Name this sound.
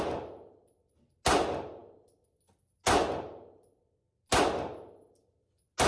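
impact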